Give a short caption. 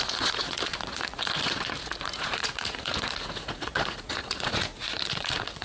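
Plastic piping bags crinkling and rustling as they are handled and squeezed, with many small crackles and clicks.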